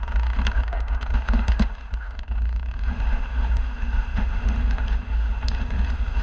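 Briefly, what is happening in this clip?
Mountain bike rolling down rocky dirt singletrack, heard through an action camera's microphone: a steady heavy wind rumble on the microphone, with frequent knocks and rattles as the bike jolts over rocks.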